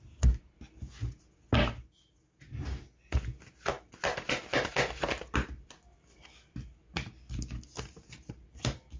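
A deck of tarot cards being shuffled by hand: a run of quick snapping and slapping card sounds, thickest in the middle, with one sharper knock about two seconds in.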